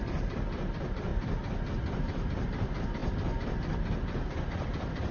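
A fishing boat's engine running steadily at idle, a low even throb.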